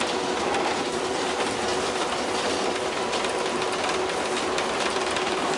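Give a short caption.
Diesel locomotive heard from its cab, its engine and wheels running steadily along the track.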